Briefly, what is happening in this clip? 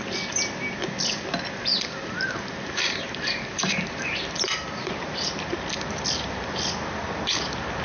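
Small birds chirping and twittering in the background while a person chews and smacks on braised prawns and chicken feet.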